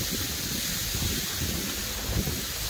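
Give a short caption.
Dry fallen leaves rustling and crackling under a 4x4 pushing through a thick layer of them.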